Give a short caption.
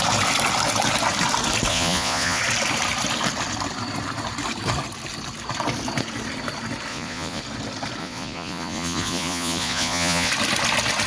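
Spring water pouring steadily from a fountain's metal spout and splashing into a stone basin.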